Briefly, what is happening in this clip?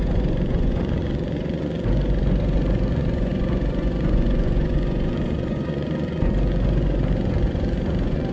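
A boat's engine running steadily at a constant speed.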